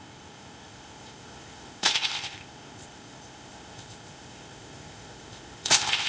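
Small plastic model-kit parts dropped onto a hard surface, clattering twice about four seconds apart, with a few faint ticks in between.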